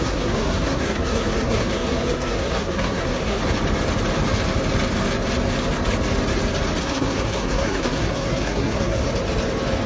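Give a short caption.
Paper-mill rewinder and its electric drive motors running: a steady, loud rushing noise with a low hum under it, unchanging throughout.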